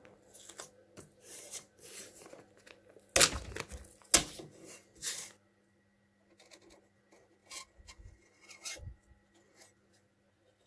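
Masking tape being handled, crinkling and tearing, with a few loud sharp rips around the middle. Softer rustling follows as the tape is pressed down and smoothed by hand.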